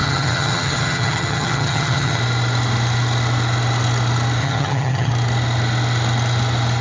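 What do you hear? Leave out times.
Craftsman wood lathe running steadily with a low motor hum while a parting tool cuts a groove into the spinning maple stock.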